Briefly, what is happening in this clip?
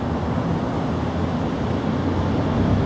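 Steady low outdoor rumble.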